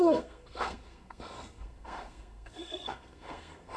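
A German Shepherd dog's whine falling away in the first half second, followed by its quick, soft panting breaths, about two a second, close to the microphone.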